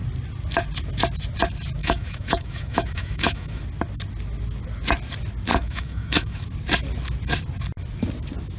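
Knife slicing rolled green leaves into thin strips on a round wooden chopping block: sharp taps of the blade on the wood, about two a second, starting about half a second in.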